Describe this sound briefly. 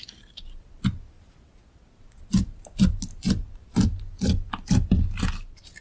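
Sticky slime, clear slime with eyeshadow powder mixed in, being stretched, folded and squeezed by hand, giving clusters of wet crackling clicks and pops.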